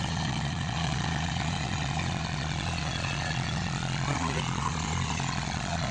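Mahindra Arjun Ultra tractor's diesel engine running steadily as it pulls a trailer heavily overloaded with sugar cane.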